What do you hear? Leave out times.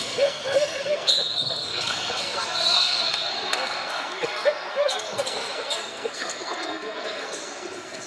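Basketball game in a large gym: a ball bouncing on the hardwood floor, voices of players and spectators, and a few short high-pitched squeals, all echoing in the hall.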